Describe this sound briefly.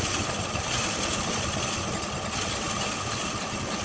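Electric-motor-driven boring rig running: a spinning steel boring bar cutting into a clamped block of wood, a steady loud grinding noise with a whine.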